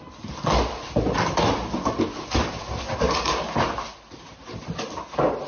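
Cardboard shipping box being opened by hand: flaps pulled up and folded back, cardboard scraping and rubbing, with a handful of sharp knocks as the box and flaps are handled.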